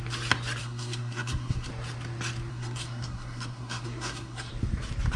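Wooden stir stick scraping and stirring two-part JB Weld epoxy in a cardboard egg-carton tray: a run of quick scratchy strokes, with a few dull knocks about five seconds in, over a steady low hum.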